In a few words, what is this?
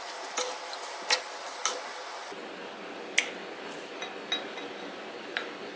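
rice paddle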